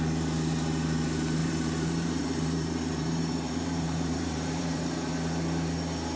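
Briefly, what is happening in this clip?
Kubota BX1870 compact tractor's three-cylinder diesel engine running as a steady drone at an unchanging pitch.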